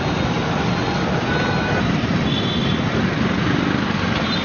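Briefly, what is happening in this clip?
Street traffic: the steady noise of passing road vehicles and engines, with a few short horn toots.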